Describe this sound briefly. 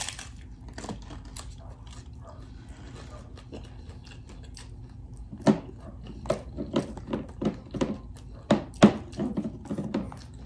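Close-miked chewing and biting of a hard-shell corn taco.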